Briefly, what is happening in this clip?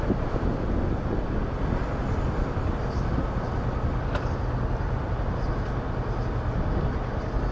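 Motorcycle engine running with steady wind and road noise on the bike-mounted camera's microphone, the Kawasaki Versys 650 parallel twin carrying the camera.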